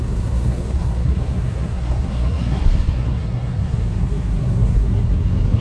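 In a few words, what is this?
car engine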